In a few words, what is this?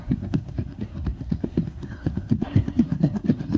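razor scraper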